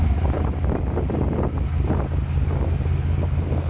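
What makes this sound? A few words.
car engine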